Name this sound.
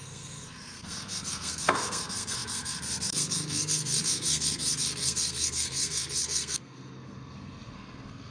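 sandpaper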